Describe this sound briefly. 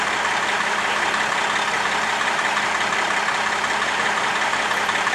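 JNR KiHa 40 diesel railcar's engine idling steadily at the station, a constant hum with a slow low throb.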